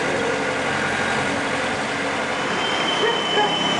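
Diesel engine of a JCB backhoe loader running steadily at the excavation site.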